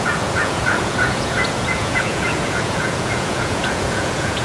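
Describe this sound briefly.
Gould's wild turkey calling.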